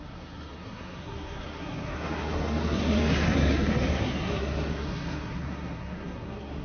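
Diesel rail maintenance vehicle (draisine) passing close by. Its engine drone and wheel noise grow louder as it approaches, peak about three seconds in, then fade as it moves away.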